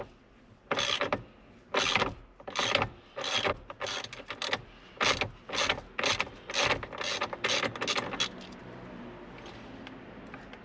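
Ratchet wrench clicking in short strokes as a 24 mm socket backs off the steering-wheel retaining nut, which has just been broken loose. About fifteen strokes, coming faster towards the end, then stopping about eight seconds in.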